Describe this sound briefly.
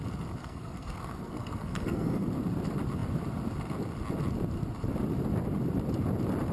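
Wind buffeting a bicycle's handlebar-mounted GoPro while riding, mixed with the rumble of the tyres on wet pavement.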